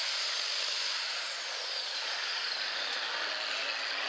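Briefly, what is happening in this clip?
Superstock pulling tractor's diesel engine running at full power through a pull, loud throughout.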